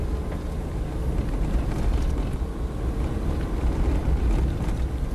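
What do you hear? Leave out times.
Suzuki Jimny 4x4 driving along a rutted dirt road, heard from inside the cab: a steady low rumble of engine and tyres on the unpaved surface.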